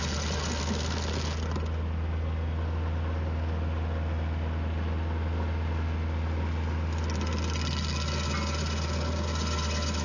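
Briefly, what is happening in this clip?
Diesel tractor engine running steadily under load, driving a PTO stump grinder, with spells of harsh grinding noise coming and going as the cutter wheel chews into a pine stump.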